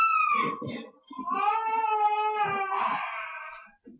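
A person crying out in two long, high-pitched wails. The first rises and falls in under a second, and the second is held for about two seconds before it fades.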